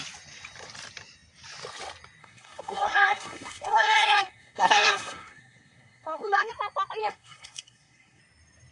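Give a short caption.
A child wading through shallow muddy paddy water.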